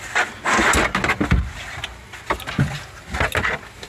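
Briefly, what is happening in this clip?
Plastic trim panel being pulled off by hand: a series of sharp clicks, pops and knocks from its push clips and from plastic being handled.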